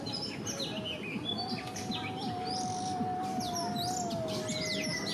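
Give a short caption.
Many small birds chirping rapidly and continuously over a steady low noise.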